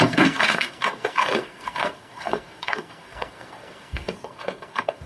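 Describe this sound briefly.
Knife chopping zucchini on a wooden cutting board: a long run of quick, sharp taps on the wood through the last part.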